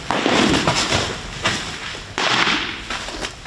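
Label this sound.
baseball glove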